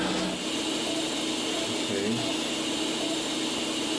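Steady, even background hiss of room tone, with a faint, brief voice-like sound about two seconds in.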